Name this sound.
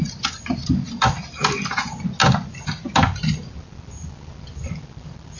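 kitten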